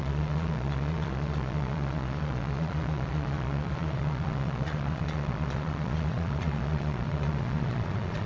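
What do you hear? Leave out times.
Steady low engine rumble with a deep hum from a passing container ship.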